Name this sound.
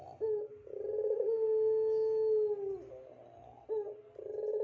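dove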